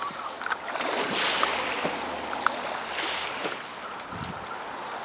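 Water splashing and churning around two people who have just plunged in off a dock, with wind on the microphone; the noise swells twice.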